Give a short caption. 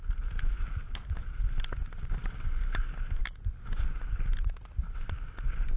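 Scott Gambler 720 downhill mountain bike ridden fast down a dirt trail, heard from a rider-mounted camera. Wind rumbles over the microphone, and the tyres and the bike's frame and suspension give frequent knocks and rattles over the bumps.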